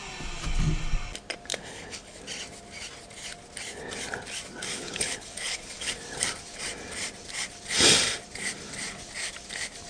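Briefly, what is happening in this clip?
Stationary belt sander running with a steady hum while a white roller spun in a drill is ground true against the belt.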